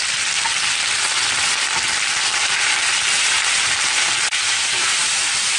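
Fresh mint leaves sizzling in hot sesame oil as they are stirred and sautéed with a spatula: a steady frying hiss. It dips briefly a little after four seconds in.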